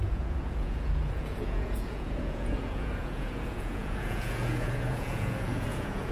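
City street traffic: a steady low rumble of car engines and tyres, with one vehicle's engine hum growing stronger in the second half.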